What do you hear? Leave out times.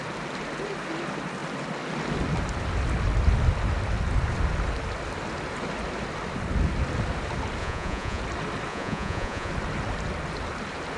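Shallow mountain stream running over stones in a steady rush.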